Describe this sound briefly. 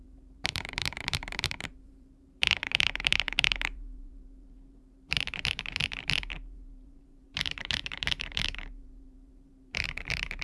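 Mechanical keyboard with HMX Violet factory-lubed linear switches and PBT keycaps, typed in quick bursts of rapid keystrokes.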